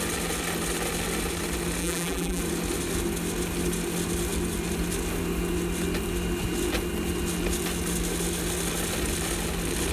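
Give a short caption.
Vacuum-driven wood pellet transfer system running: an old NSS commercial vacuum pulls air through the pipe and wood pellets rattle out into the hopper. Loud and steady, with a constant hum under the rush of air.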